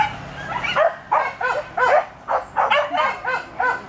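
Hunting dogs barking and yelping excitedly in a rapid series, about three or four short calls a second, coming faster from about a second in.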